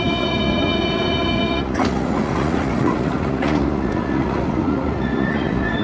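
Door-closing warning tone of a double-deck RER D train, sounding steadily for about two seconds. It cuts off as the sliding doors shut with a knock, and a second knock follows about a second later. The parked train's steady hum runs underneath.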